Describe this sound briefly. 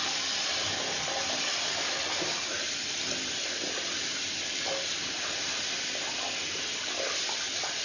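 Bathroom sink tap running steadily while water is splashed onto the face to rinse off shaving lather, with small splashes and knocks now and then.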